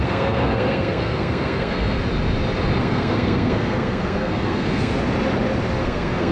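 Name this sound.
aircraft engine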